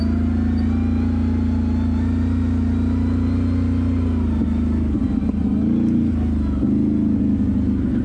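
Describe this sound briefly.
ATV engine running under way, its revs rising and falling with the throttle.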